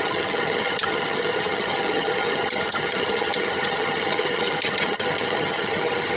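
A wooden spoon clicking against the pot several times while soybean paste is stirred into chopped vegetables, over a steady background hum.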